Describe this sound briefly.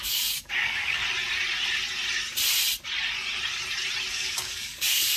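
Aarke sparkling water maker carbonating a bottle of water: CO2 hissing and bubbling into the water as the lever is pulled, with three louder hissing bursts.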